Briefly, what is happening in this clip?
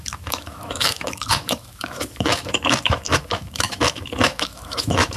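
Close-miked eating: continuous chewing with crisp crunching, the crunch of napa cabbage kimchi, eaten along with noodles.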